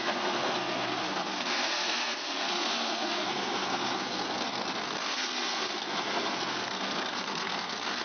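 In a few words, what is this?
car engine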